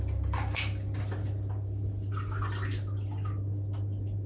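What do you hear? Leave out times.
Paper wrapping being peeled off small dairy portions and a small plastic pot handled.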